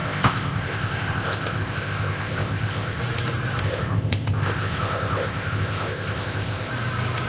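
Roomba Discovery robot vacuum's motors running as it drives across the floor, with a short break just after four seconds; the motor noise cuts off near the end as the robot stops.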